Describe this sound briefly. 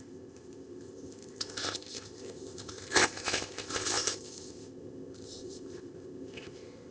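Plastic wrapping being torn off a new deck of game cards.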